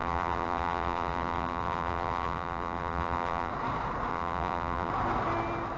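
Cabin noise of a Škoda Rapid 1.6 MPI petrol car on the move, picked up by a dash camera on the windscreen: a loud, steady rush of engine and road noise.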